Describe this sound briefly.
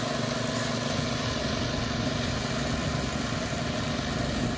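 Small petrol engine of a concrete vibrator running steadily at constant speed while its poker consolidates freshly poured concrete in the beam formwork.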